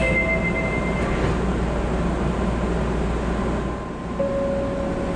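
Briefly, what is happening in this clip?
Osaka Metro 30000A series train doors closing.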